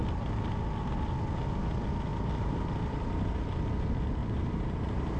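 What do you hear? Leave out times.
A motor vehicle running on the move: a steady low rumble with a faint hum that drifts slowly up and down in pitch.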